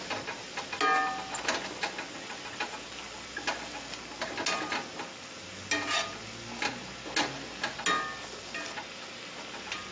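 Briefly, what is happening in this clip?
Stir-frying in a cast-iron skillet: a slotted metal spatula scrapes and clanks against the pan at irregular intervals, some strikes ringing briefly, over a steady low sizzle of the frying meat and vegetables.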